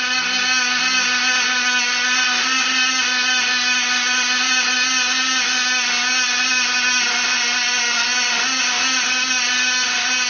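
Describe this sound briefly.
Robotic MIG welding arc on an aluminium radiator.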